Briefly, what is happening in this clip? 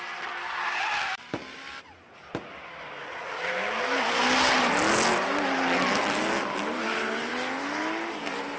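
Performance car engines revving hard, their pitch rising and falling over and over, with tires squealing and hissing through burnouts and drifts.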